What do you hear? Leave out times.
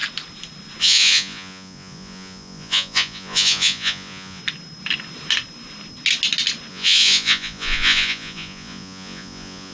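Small hand ratchet with a socket extension clicking in about half a dozen short, fast bursts, with a few single clicks in between, as the bolts of a VR6 engine's lower timing chain guide are run down.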